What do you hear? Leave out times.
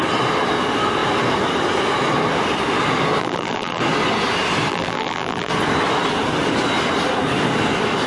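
Two NR class diesel-electric locomotives approaching at speed and sounding the horn, growing louder.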